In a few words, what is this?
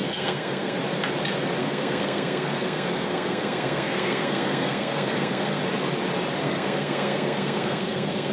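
torch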